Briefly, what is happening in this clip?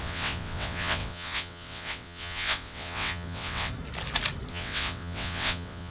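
Orecchiette with pancetta and mushrooms being tossed in a frying pan.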